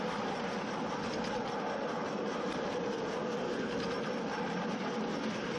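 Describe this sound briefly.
Wheels of 7½-inch gauge riding-scale passenger cars rolling along the track: a steady rumble of wheels on rail, with a few faint clicks.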